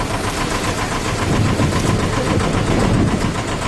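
Boat engine idling steadily, with a fast, even pulse.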